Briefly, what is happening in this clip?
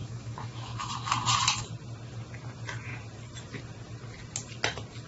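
A cat crunching dry food.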